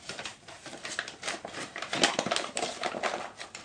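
Plastic food bag crinkling and crackling as it is squeezed and handled, in irregular bursts that are loudest a little past halfway.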